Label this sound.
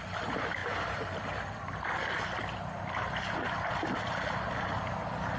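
water splashing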